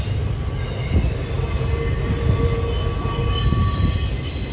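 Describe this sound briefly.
Double-stack intermodal well cars rolling past: a steady low rumble of steel wheels on rail.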